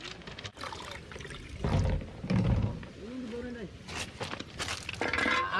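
Rocks and coral rubble knocking and clinking as they are handled and set down, with two loud knocks about two seconds in. A person's voice is heard in between.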